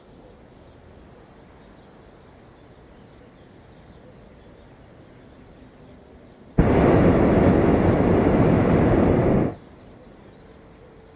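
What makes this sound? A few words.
balloon burner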